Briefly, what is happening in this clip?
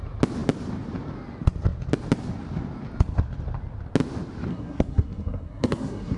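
Aerial firework shells bursting in quick succession.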